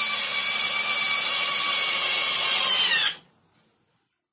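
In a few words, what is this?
cordless drill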